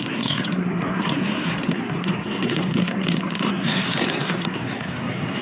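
A knife blade scraping the spines and areoles off a prickly pear (nopal) cactus pad in quick, irregular strokes, with light metallic clicks from the blade and tongs.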